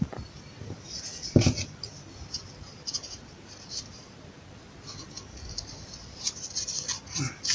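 Hands working a small wooden drawer piece held in a bar clamp: faint scratching and rubbing of fingers and wood, with scattered light clicks and one sharper knock a little under one and a half seconds in.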